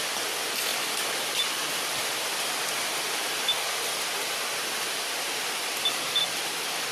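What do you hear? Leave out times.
Steady, even outdoor background hiss, with a few short, faint high chirps scattered through it.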